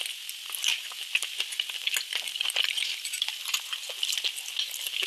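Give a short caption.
Close-miked eating: bites and chewing of a chocolate-coated dessert with flaked almonds, a dense run of sharp crackles and clicks as the shell breaks and is chewed.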